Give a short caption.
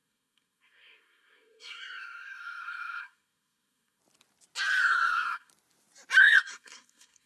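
A young child's high-pitched shrieks, three in all.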